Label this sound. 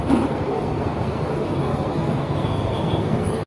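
machine hum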